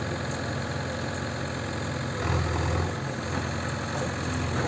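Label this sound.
backhoe loader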